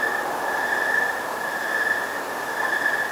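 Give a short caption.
Night insect chorus.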